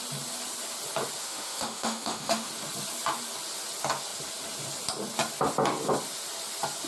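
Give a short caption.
Chopped shaggy ink cap mushrooms sizzling steadily in a non-stick wok, with a metal spoon scraping and knocking against the pan in scattered clusters as they are stirred. The sizzle is the sound of the mushrooms now frying rather than boiling in their own juices.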